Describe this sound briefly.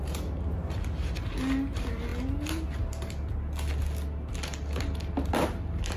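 Gift-wrapping paper being handled and torn off a box.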